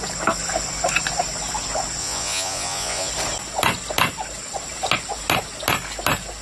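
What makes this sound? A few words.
chopping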